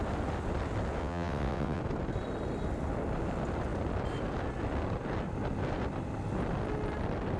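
Loud, steady wind rushing over the microphone of a moving vehicle, with road and engine noise underneath.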